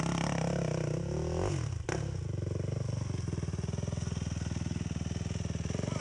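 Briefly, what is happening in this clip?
Quad bike engine running close by, idling with an uneven beat.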